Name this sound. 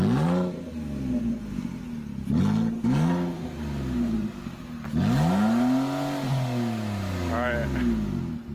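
car engine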